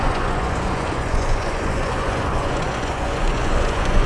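Steady rushing noise of studded bicycle tyres rolling on a wet road, with wind on the microphone adding an uneven low rumble.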